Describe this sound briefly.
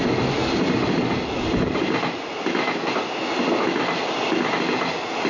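A JR Freight Class EF210 electric locomotive hauling a container freight train passes through at speed.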